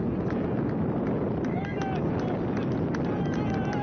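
Wind rumbling on the microphone, with short high shouts from voices on the rugby pitch about halfway through and again near the end.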